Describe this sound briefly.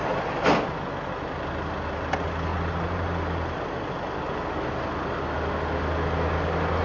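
Motor vehicles running near the microphone.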